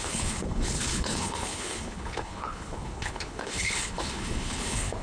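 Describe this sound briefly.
Air pump inflating a mobility scooter's front inner tube, heard as irregular rubbing and scraping with scattered clicks.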